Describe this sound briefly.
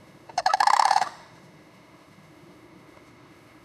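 Sandhill cranes calling.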